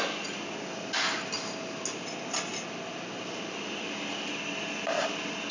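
Metal spoon and small metal cup knocking and clinking against an aluminium saucepan as ingredients are tipped in and stirred: a handful of separate knocks over steady background noise.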